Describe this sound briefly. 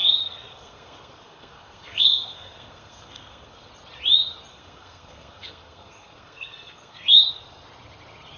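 Male eastern towhee giving its alarm call.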